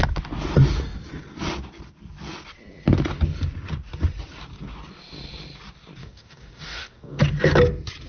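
Irregular knocks, taps and scrapes of hands and a tool working on a car's plastic heater-core housing under the dashboard, with a busier cluster of scraping near the end.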